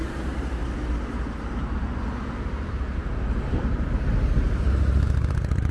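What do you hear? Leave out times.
Steady road traffic on a busy city street, heard from the sidewalk.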